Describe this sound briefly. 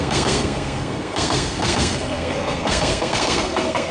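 JR Freight container train hauled by an EF210 electric locomotive passing.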